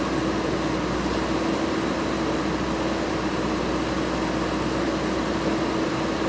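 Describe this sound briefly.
JCB 3DX backhoe loader's diesel engine running steadily while the backhoe arm digs, with a constant steady tone over the engine noise.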